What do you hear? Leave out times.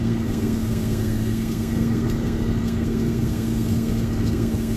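Combine harvester running steadily while harvesting, a constant machine drone with a steady low hum that does not change in pitch or loudness.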